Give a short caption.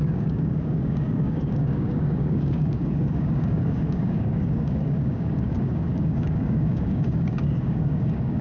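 Steady low roar inside the passenger cabin of an Airbus A330-200 climbing after takeoff: its jet engines and the rushing air, with a deep hum running through it.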